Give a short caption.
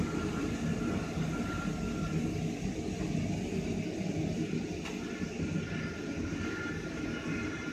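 Steady mechanical rumble and hum of automatic fabric spreading and cutting machines running, with a faint whine that comes and goes.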